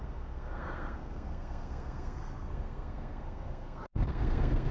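Motorcycle running: a steady low rumble, then an abrupt cut about four seconds in to louder engine and wind noise.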